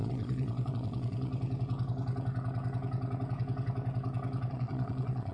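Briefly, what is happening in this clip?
2017 Harley-Davidson Road Glide Special's Milwaukee-Eight 107 V-twin, freshly started, idling with a steady pulsing beat.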